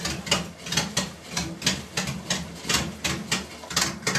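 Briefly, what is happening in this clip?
Alfa Romeo 164 Super's 12-valve V6 engine running out of the car on an engine hoist.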